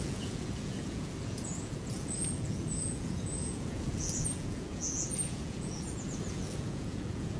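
Small birds chirping now and then in short high notes, with a quick run of falling chirps near the end, over a steady low rumble of background noise.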